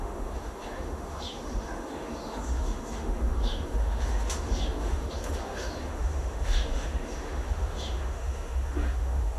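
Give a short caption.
Small birds chirping in the background, many brief high calls scattered throughout, over a low, uneven rumble.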